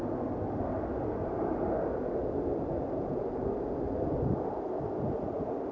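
Hawker Siddeley Andover C1's twin Rolls-Royce Dart turboprop engines running as the aircraft flies past low, a steady rushing drone.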